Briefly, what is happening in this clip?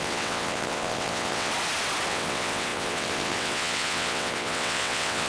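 A long, continuous barrage of firecracker strings, the crackling packed so densely that it merges into one loud, unbroken noise.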